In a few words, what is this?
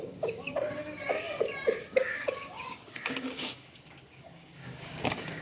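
chicken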